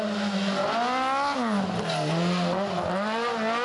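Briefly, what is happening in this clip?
Rally car engines at full throttle, revving up through the gears and dropping back again for the bends. Several passes follow one another with abrupt changes of car.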